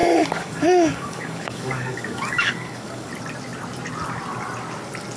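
Two short, high vocal calls about a second apart, each rising and then falling in pitch, followed by a single sharp click.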